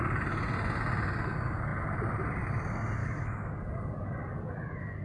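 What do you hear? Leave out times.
Outdoor street ambience.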